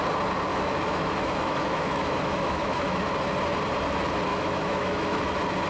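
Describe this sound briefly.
Diesel railcar (Sanriku Railway 36-100 series) running, heard from inside the cab.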